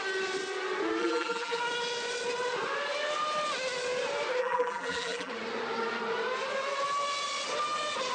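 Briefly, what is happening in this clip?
Formula 1 car engines running at high revs, several at once, their pitch rising and falling as they accelerate and lift.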